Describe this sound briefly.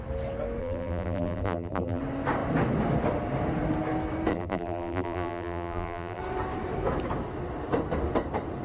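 Kintetsu 8600 series electric train running: the motor and gear whine rises in pitch as the train accelerates, holds.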